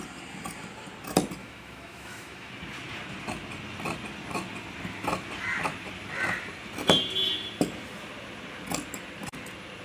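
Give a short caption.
Scissors cutting through dress fabric along a chalk line: an irregular run of blade snips and clicks, with a few louder snips.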